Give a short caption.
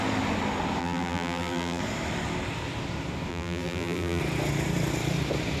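A motor vehicle's engine running with a steady low hum that slowly fades away.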